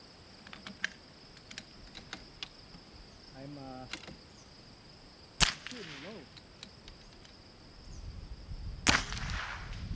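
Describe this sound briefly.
Two .22 LR bolt-action rifles, a Savage B22 Precision and a Vudoo V22, firing single shots.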